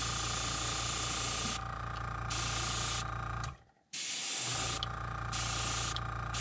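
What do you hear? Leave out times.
Airbrush misting paint onto a crankbait with a steady hiss, over the steady hum of a small motor.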